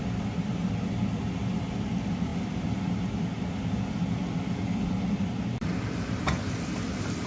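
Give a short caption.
Chopped onions sizzling in oil in a stainless steel pot, stirred with a wooden spoon that knocks against the pot a few times, over a steady low hum.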